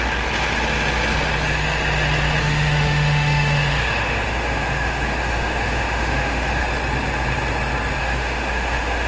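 Hot air rework gun blowing a steady stream of hot air onto small circuit boards, reflowing solder paste under the chips. A soft, even whoosh with a faint hum; the hiss gets a little duller about four seconds in.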